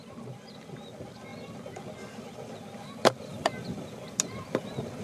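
Outdoor background noise: a low rumble that grows slightly louder, with several sharp clicks in the second half, close together near the end.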